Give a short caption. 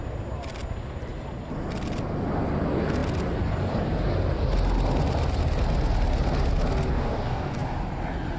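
CV-22 Osprey tiltrotor flying a demonstration pass.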